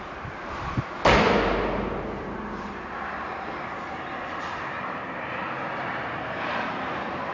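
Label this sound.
knock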